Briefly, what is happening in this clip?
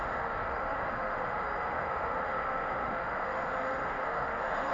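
Surfacing machine's rotating cutter skimming the face of an aluminium cylinder head to level it after its coolant channels were welded up.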